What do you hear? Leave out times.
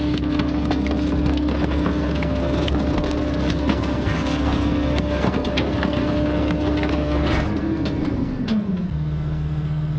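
Bulky-item refuse truck's engine running steadily.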